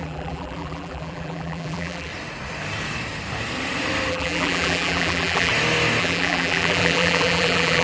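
Hyundai Veracruz diesel engine heard at the tailpipe, revved up from idle, held at higher revs for a few seconds, then let back down near the end: a rev test for black exhaust smoke.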